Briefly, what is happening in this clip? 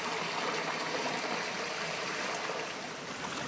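Floodwater rushing along a swollen stream channel and pouring from a concrete culvert pipe.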